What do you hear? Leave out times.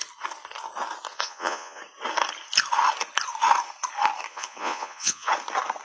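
Soft ice chunks coated in matcha powder being bitten and chewed close to a clip-on microphone: a dense run of crisp crunches and cracks in quick succession.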